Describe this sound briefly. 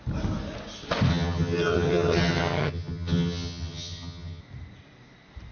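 Full-contact sparring: gloved punches and kicks landing with irregular thuds and slaps, echoing in a large hall.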